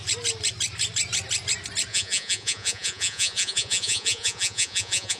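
Fischer's lovebird giving a long, unbroken 'ngekek' chatter, a fast run of sharp high chips at about six a second, of the kind bird-keepers call konslet.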